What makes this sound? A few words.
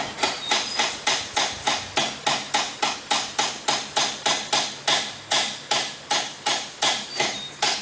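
striking tool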